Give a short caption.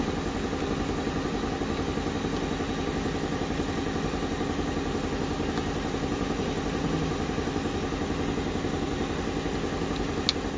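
An engine idling steadily, with a fast even pulse.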